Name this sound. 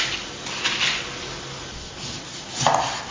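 spoon and knife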